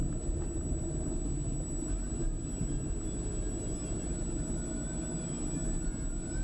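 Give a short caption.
A car's engine and tyres on a wet road, heard inside the cabin through a dashcam's built-in microphone: a steady low drone. A thin, constant high-pitched tone sits over it.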